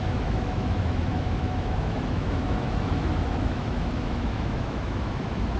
Escher Wyss, Zürich, Sound and the City - Sound and the City #07
Die Rangierlok eines schweren Güterzuges, bizarr in dieser Umgebung eines der verkehrsreichten Plätze in Zürich, überdeckt kurzzeitig den Automobilverkehr, potenziert noch durch die Fahrbahngeräusche, die sich von der darüberliegenden Hochstrasse vielfach an den Fassaden der umliegenden Gebäude brechen. Ein paar Schritte entfernt ein Trinkwasserbrunnen: nichts ist davon zu hören. Auch die Menschen, die sprechend vorbeigehen oder in den umliegenden Gartenrestaurants sitzen: sie bleiben stumm.
Art and the City: Los Carpinteros (Catedrales, 2012)
Zurich, Switzerland, 3 September 2012, 15:30